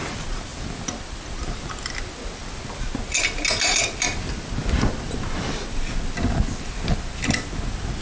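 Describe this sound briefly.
Steel C-clamp being fitted and its screw turned down onto a glued, split wooden post block to squeeze the crack shut.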